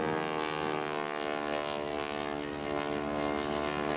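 North American AT-6/SNJ Texan's 600 hp Pratt & Whitney R-1340 Wasp radial engine and propeller droning loudly on a flypast, its pitch falling slowly as it goes by.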